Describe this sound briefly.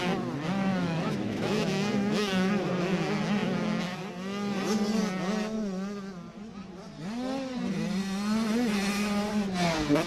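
Small two-stroke youth motocross bikes racing, their engines revving up and down in pitch as the riders work the throttle and shift through the corners and over jumps, with several bikes heard together at times.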